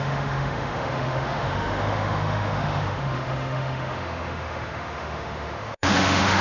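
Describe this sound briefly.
A semi tractor's diesel engine running steadily as the truck pulls away on snow.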